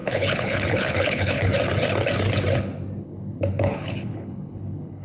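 Wire balloon whisk beating runny egg-and-butter batter in a plastic bowl: fast, even strokes of the wires whipping through the liquid and scraping the bowl. The whisking stops about two and a half seconds in, and a single light knock follows about a second later.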